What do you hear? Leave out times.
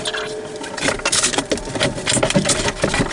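Scraping and knocking as a shower wall panel is handled and worked into place.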